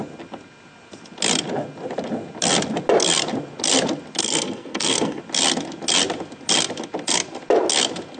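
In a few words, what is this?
ratchet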